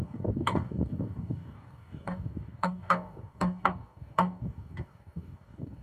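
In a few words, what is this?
hammer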